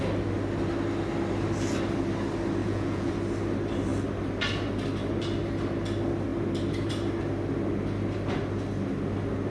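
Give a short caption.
Ipso WE165 35 lb commercial washer on its wash cycle: the drum turning with bed linen tumbling inside, under a steady machine hum with scattered knocks and clicks.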